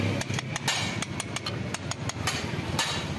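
Hammer tapping a socket used as a drift against a motorbike's metal pump housing: a quick, irregular run of sharp metallic knocks over a steady low rumble.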